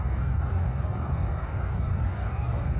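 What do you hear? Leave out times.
Steady outdoor background noise with a low rumble underneath and a few faint, high-pitched chirps.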